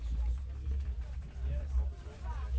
Schnellzug nach Olten, Bern, Spiez, Rollmaterial leise und gedämpft, viele Touristen und Wander.innen